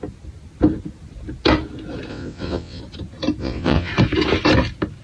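Light knocks, taps and rubbing of small items being handled and set into a plastic skincare storage organiser, with one sharper knock a little under two seconds in and a quick run of taps around four seconds in.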